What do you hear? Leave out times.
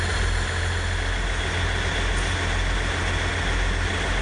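Class 159 diesel multiple unit pulling into the platform and coming to a stand, its underfloor diesel engines rumbling low.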